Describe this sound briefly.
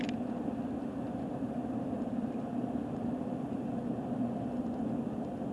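A car driving: a steady drone of engine and tyres.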